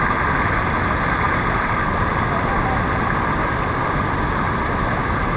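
Steady rush of flowing water from a waterfall cascading over rock.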